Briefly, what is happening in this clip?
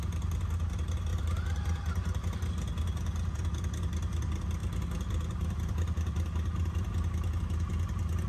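Side-by-side UTV engine running steadily while driving a trail, a constant low drone without big revs.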